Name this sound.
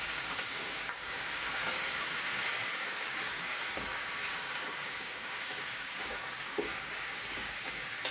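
boiling pot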